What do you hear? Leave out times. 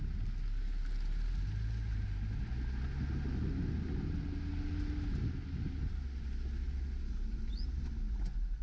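A vehicle engine running as it drives slowly along a gravel track, heard from inside the cab.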